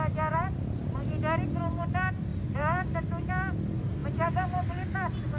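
A woman's voice speaking through a handheld megaphone, in short phrases, over the steady low rumble of road traffic.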